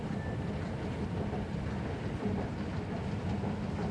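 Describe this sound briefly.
Escalator machinery running with a steady low rumble and a light rattle from the moving steps.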